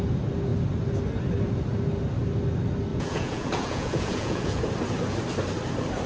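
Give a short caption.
Steady low rumble inside an airliner cabin.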